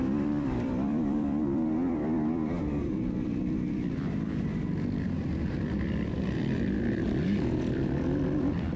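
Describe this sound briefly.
Motocross bike engine heard from an onboard camera, revving up and down over and over as the rider accelerates, shifts and backs off through the corners.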